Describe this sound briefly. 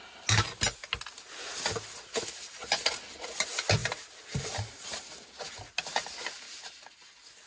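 Rustling of a stuff sack being handled and packed.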